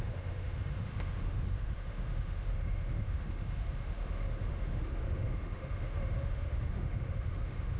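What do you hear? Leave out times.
Motorcycle on the move: a steady low rumble of engine and rushing air.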